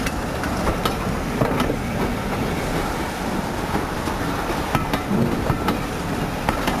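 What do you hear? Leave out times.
Railway passenger coaches of a diesel-hauled train rolling past, the wheels clicking over rail joints over a continuous rumble.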